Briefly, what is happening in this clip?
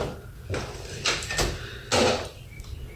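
Irregular knocks and clicks of someone moving about a house and handling an interior door.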